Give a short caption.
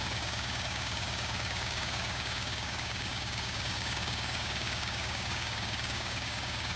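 North American T-28C Trojan's Wright R-1820 nine-cylinder radial engine idling steadily on the ground, its propeller turning slowly.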